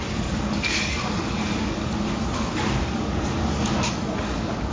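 Steady low rumble of restaurant background noise, with a few light clinks.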